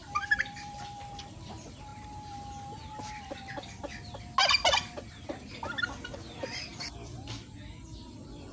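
Chickens clucking and calling in the background, with two loud squawks about halfway through.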